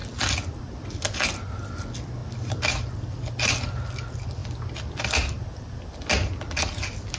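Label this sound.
knife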